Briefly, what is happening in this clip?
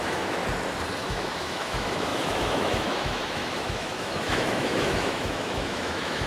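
Small wind-driven waves breaking and washing up a sandy beach, with wind buffeting the microphone.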